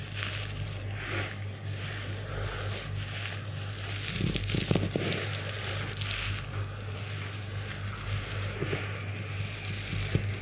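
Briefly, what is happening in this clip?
A steady low hum and hiss of background noise, with soft, irregular rustles of cloth and skin as hands press and knead a body lying on a floor mat.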